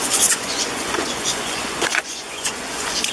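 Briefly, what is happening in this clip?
Steady rain hiss.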